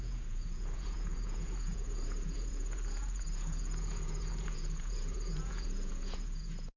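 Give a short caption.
A chorus of insects in summer woodland.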